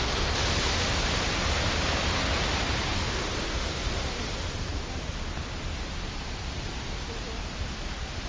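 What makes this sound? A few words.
creek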